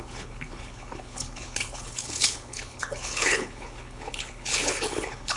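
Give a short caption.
Biting into and chewing slices of seedless watermelon.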